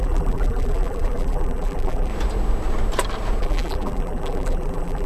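Inside a moving car's cabin: steady low engine and road rumble with the heater fan running, and a few irregular small clicks and knocks around the middle.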